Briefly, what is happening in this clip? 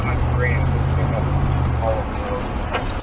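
Low steady drone of a car driving on the road.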